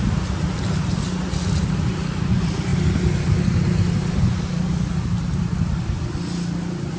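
Steady low rumbling outdoor noise, with a faint steady hum joining in past the middle.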